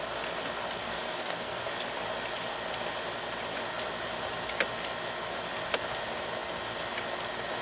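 Steady hum of a running HVAC compressor unit, with a faint steady tone. Two short clicks come about five and six seconds in.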